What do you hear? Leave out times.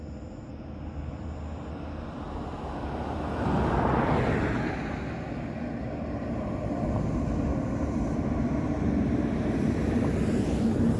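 Road traffic.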